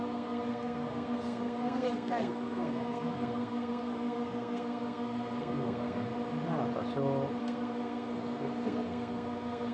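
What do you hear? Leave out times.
A steady machine hum, several even tones held unchanged, with faint voices in the background.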